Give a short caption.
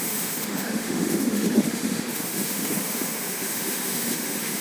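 Street traffic.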